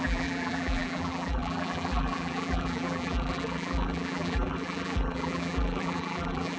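ZEHN ZG2500E portable petrol generator, driven by a GX220-type single-cylinder engine, running steadily with its alternator putting out 220 V through a newly fitted AVR.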